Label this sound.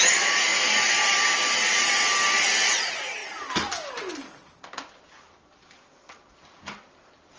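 vacuum cleaner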